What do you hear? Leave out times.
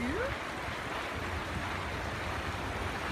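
Shallow, fast-flowing river rushing steadily over its bed.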